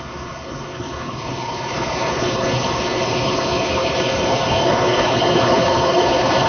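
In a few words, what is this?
dishwasher pump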